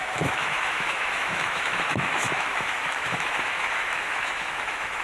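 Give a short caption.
Audience applauding steadily for an award winner.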